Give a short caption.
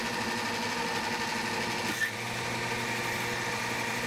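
Martin metal lathe running under power while thread cutting, its leadscrew and half nuts driving the carriage.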